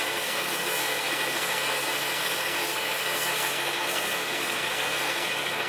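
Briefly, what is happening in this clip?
Metal lathe running steadily with a strip of emery cloth held against the spinning turned part, a rubbing hiss over the machine's hum and whine, dressing the diameter down by a fraction of a thousandth for a close fit.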